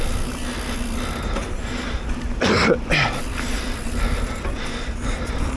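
Mountain bike rolling over dirt with a steady rumble. About two and a half seconds in, the rider gives a short cough, twice in quick succession.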